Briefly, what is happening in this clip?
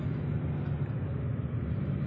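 Steady rumble of a vehicle driving along a road: engine hum and tyre noise.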